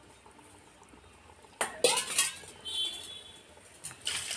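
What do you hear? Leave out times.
Metal slotted spoon knocking against a large metal pot and stirring thin curry gravy.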